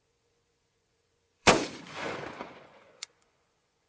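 A single .223 Remington rifle shot from a 20-inch-barrel AR-15, about one and a half seconds in, with its report echoing for about a second and a half. A short sharp click follows near the end.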